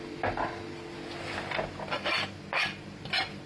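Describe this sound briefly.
Kitchen knife scraping and knocking on a plastic cutting board as chopped greens are pushed off into a plastic bowl: a run of irregular light knocks and scrapes.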